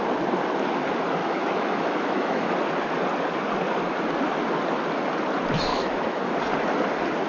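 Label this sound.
river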